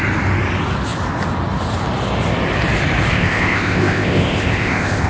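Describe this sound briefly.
Passing car traffic: tyre and engine noise of a car swells and fades.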